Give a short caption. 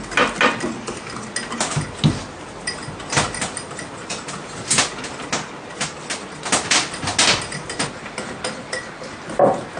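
Kitchen handling sounds at a wooden table: scattered light knocks and taps.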